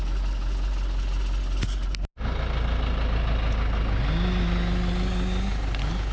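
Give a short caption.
Loaded logging truck's engine running under load as it creeps through deep mud, a steady low rumble.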